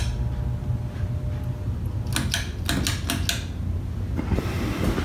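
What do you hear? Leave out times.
Pull-chain switch of a Hunter 1886 ceiling fan clicking as the chain is pulled.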